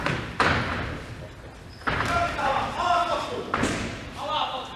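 Kickboxing blows landing: a few sharp thuds a second or two apart, with shouting voices between them.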